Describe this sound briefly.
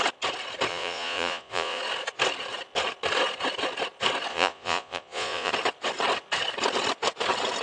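A coconut half scraped hard and fast against a coconut grater, shredding the white meat in rapid, repeated rasping strokes.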